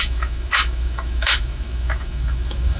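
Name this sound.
gun parts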